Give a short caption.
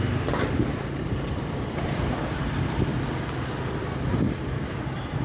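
Motorcycle engine running steadily at low speed through slow street traffic, heard from the rider's seat, with a few short sharp clicks.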